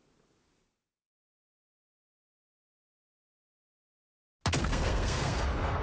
Sound effects > Natural elements and explosions
Custom explosion sound part 3 fate staynight 10172025
destruction, dynamite, large, cannon, slam, bassy, slappy, noise, artillery, slap, boom, tnt, kaboom, grenade, loud